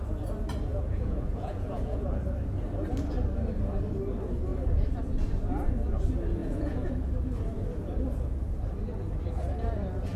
Ruhr-Universität Bochum, Bochum, Deutschland - uni-center bochum
uni-center bochum
6 September 2014, 13:43